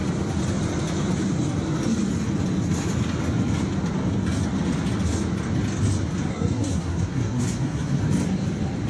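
Slow-moving freight train of tank cars and covered hoppers rolling past at close range: a steady rumble of steel wheels with irregular clicks as the wheels cross rail joints.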